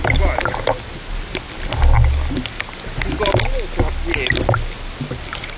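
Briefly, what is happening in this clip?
Sea water sloshing and bubbling around a camera held half-submerged at the surface.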